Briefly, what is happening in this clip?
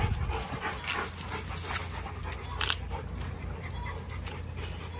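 A Rottweiler panting, with a few scattered sharp clicks over a steady low rumble.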